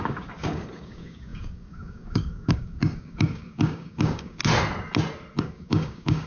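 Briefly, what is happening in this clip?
Hammer driving fence staples into a wooden fence post to fasten a welded-wire panel.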